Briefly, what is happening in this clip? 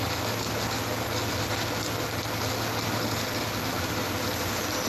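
Submerged arc welding tractor working a seam.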